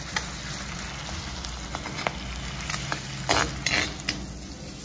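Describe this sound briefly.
Sliced onions sizzling steadily in hot oil in a kadai as they are sautéed, with a perforated steel ladle stirring them and scraping and clinking against the pan at irregular moments.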